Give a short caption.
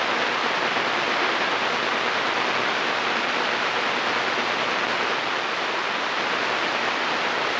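Steady hiss of static from a CB radio receiver between transmissions, the band noise passing through with the squelch open.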